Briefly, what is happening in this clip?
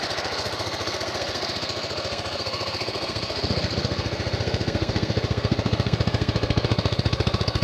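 A Zongshen 250 motorcycle engine starts abruptly and settles into a steady idle of about 2,000 rpm.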